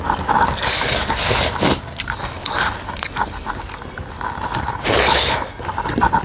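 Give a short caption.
A person eating rice by hand, close up: chewing and wet mouth sounds, with fingers scraping and mixing rice on a steel plate in short, scattered clicks and scrapes.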